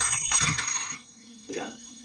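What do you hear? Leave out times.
Metal-on-metal clatter and scraping of tools and parts against a tractor gearbox housing as a lock is fitted on the top shaft.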